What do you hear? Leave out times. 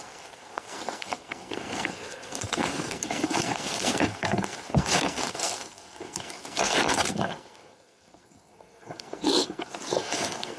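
Footsteps crunching through dry leaf litter, twigs and grass, with irregular crackles and rustles.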